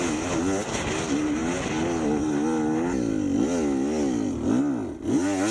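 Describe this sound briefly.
A vehicle engine running hard with constantly changing revs.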